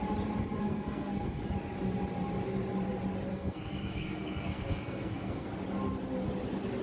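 Electric suburban train running slowly alongside the platform as it pulls in, with a steady rumble and motor whine. About three and a half seconds in there is a brief high-pitched squeal from the wheels or brakes lasting about a second.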